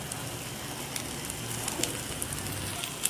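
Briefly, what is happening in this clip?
Egg, cabbage and carrot omelette mixture frying in olive oil in a pan over turned-down heat: a faint, steady sizzle with scattered small crackles.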